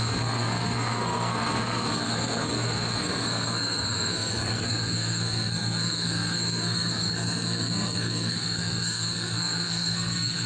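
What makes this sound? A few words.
crickets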